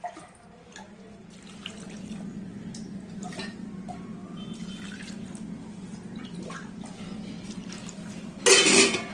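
Water running steadily as it is poured from a steel tumbler into a steel bowl of chopped vegetables, with a brief louder burst near the end.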